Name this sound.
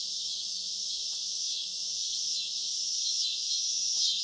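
cicada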